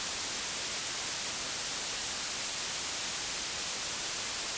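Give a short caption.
Loud, steady static hiss, strongest in the high end and unchanging, covering the sound track in place of the interview audio: an audio recording or transfer fault.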